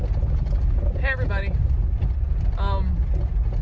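Steady low rumble of tyres and rough dirt road heard inside the cabin of a Jeep being towed behind a pickup on a tow bar. A person's voice is heard briefly twice over it.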